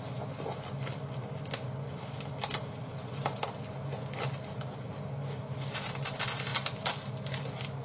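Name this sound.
plastic wrap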